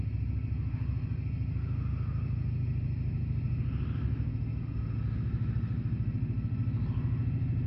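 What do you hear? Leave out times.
Locomotive running with a steady low rumble and a faint steady whine, slowly growing louder.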